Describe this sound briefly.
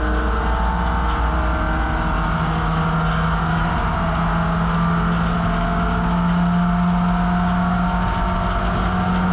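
1968 MGB GT race car's 1.8-litre B-series four-cylinder engine running hard at high revs under racing load.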